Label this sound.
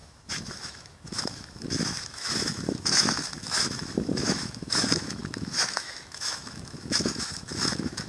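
footsteps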